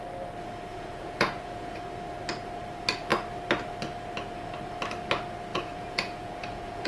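A spoon clinking against a glass mixing bowl while stirring thick slime: about a dozen sharp, irregular clicks, starting about a second in.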